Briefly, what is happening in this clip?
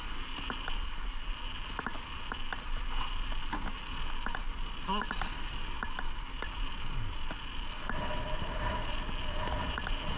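Bicycle ride on a paved trail: a steady low rumble of wind on the microphone and tyres rolling.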